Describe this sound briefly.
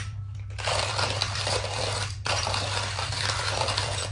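Hand-crank coffee grinder grinding beans.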